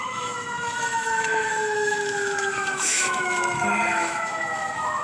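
Emergency vehicle siren wailing, its pitch rising slowly over about two seconds, falling away, then rising again near the end, a sign of fire crews heading to a nearby blaze. A short burst of noise cuts in about three seconds in.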